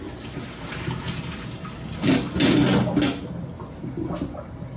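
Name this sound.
cookware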